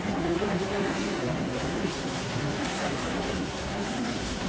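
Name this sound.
freight train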